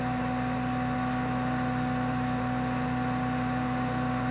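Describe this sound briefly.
Harbor Freight Predator wood chipper's small single-cylinder gas engine running steadily at speed.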